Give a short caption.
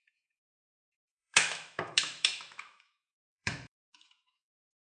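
Toy guns firing: about a dozen sharp cap-gun-like cracks, each with a short fading tail, in quick clusters of two to four.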